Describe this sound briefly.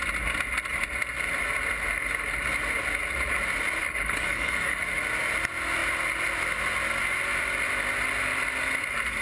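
Dirt-track race car's engine heard from inside the cockpit, loud and continuous, its pitch rising and falling again and again as the car runs laps, under a heavy hiss of wind and road noise.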